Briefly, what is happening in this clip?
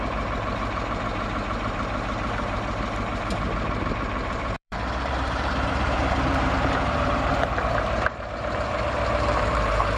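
Detroit Diesel 8.2-litre V8 diesel engine of a grain truck idling steadily.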